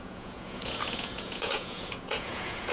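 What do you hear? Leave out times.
Small clicks and taps of hands handling a vape mod and unscrewing a rebuildable tank atomizer from its threaded 510 connector.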